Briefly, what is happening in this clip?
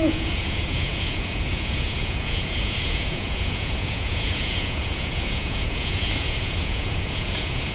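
An owl hooting in three bouts, each a quick run of short hoots, over a steady high chirring of night insects.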